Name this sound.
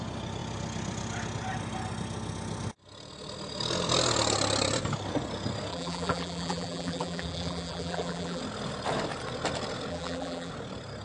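ATV engine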